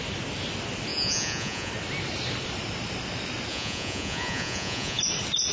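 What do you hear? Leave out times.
Rainforest ambience recording: bird calls and chirps over a steady background hiss.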